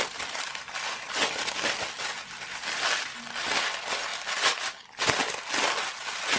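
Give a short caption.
Green tissue paper crinkling and rustling as hands unwrap and crumple it, an irregular run of crackles throughout.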